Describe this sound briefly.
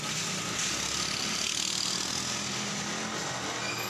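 Street traffic noise: a vehicle engine running nearby over a steady wash of road noise.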